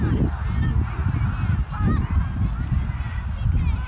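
Wind buffeting the microphone with a steady low rumble, over distant voices of players and spectators calling across an open field.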